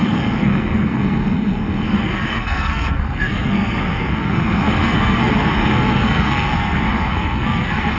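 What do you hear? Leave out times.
Steady wind rushing over the microphone of a camera carried by a paraglider in flight, a constant low rumbling noise.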